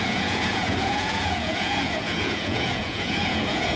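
Flatbed recovery truck's engine running steadily, with a wavering whine over it.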